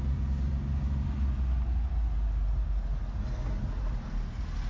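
Honda Acty mini truck's engine running steadily as the truck drives, heard from inside the cab.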